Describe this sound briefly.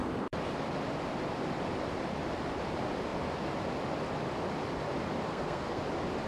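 Steady rush of water pouring over a small rocky cascade into a pool.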